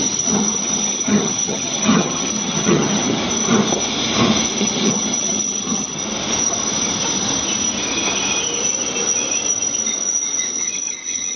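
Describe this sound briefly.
Squealing from the carriage wheels and brakes of a passenger train behind BR 9F 2-10-0 No.92214 as it slows into the platform and halts.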